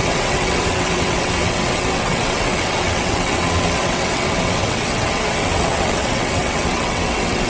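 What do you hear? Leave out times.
PVC pipe extrusion line running: a steady machinery din with faint constant hums.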